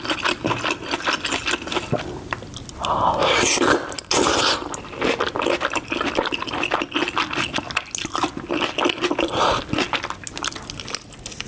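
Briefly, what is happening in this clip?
Close-miked eating of king crab and saucy seafood boil: continuous wet chewing, biting and crackling of crab meat and shell.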